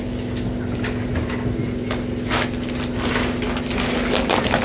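Cloth and plastic packaging rustling and crinkling as the clothes are handled, in a run of short crackles from about two seconds in, over a steady low hum.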